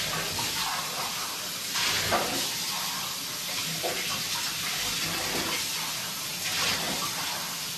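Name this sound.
water tap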